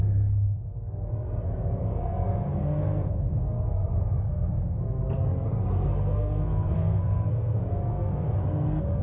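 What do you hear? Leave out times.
Ford GT's twin-turbo V6 heard from inside the cabin at full race pace, its pitch climbing again and again as it is driven hard up through the gears.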